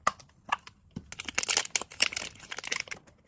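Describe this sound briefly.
Thin clear plastic zip-lock bags crinkling and crackling as fingers handle them and pull their zip seals open, in dense runs of close, sharp crackles broken by a few short pauses.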